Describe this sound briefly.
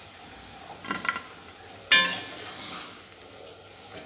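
Metal slotted spoon clinking against cookware while fried balls are lifted out of the oil.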